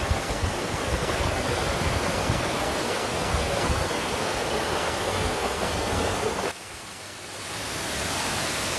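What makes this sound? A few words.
waterfall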